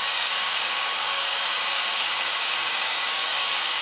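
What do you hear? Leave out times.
Homebuilt CNC mill's router-type spindle motor running at speed, a loud steady whine with cutting noise as it mills metal plate under flood coolant.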